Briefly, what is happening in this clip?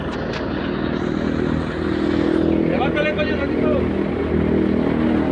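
A vehicle engine running steadily under indistinct voices of several men talking.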